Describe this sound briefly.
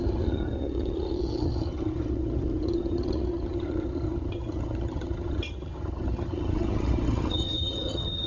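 Busy street traffic: vehicles running steadily, with horns tooting.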